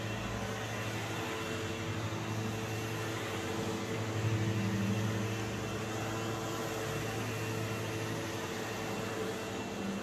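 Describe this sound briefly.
Upright vacuum cleaner running over carpet: a steady motor drone with a thin high whine.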